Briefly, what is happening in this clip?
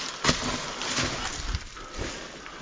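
Rustling and scraping of clothing and gear against rock as a person squeezes through a narrow rock crevice, with scattered knocks and crunches of stones.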